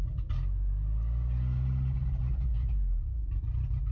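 Dacia 1310's four-cylinder petrol engine pulling under load, heard from inside the cabin over a rough track, running on paint thinner poured into the tank in place of petrol. The engine note climbs through the middle and drops back about three seconds in.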